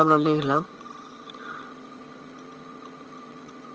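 Steady electrical mains hum in the recording, a constant low drone, after a man's voice stops about a second in.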